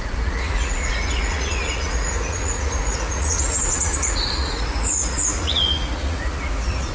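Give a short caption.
Several woodland birds singing and calling at once in a spring dawn-chorus-like mix of short chirps, trills and whistles.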